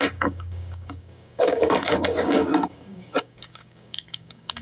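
Plastic felt-tip markers clicking and rattling against each other and the tabletop as they are gathered up by hand, in a scatter of light taps.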